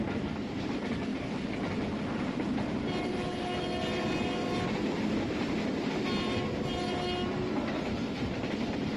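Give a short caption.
Two trains passing each other at speed, heard through an open carriage window: steady wheel clatter and rushing air.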